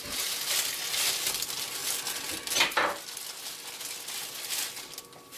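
Plastic bread bag rustling and crinkling as hamburger buns are handled and one is pulled out, with one louder crinkle about two and a half seconds in.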